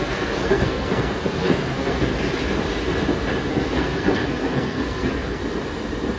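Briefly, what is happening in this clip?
A train of retired New York City subway cars rolling through the station, with a steady rumble and wheels clacking over the rail joints.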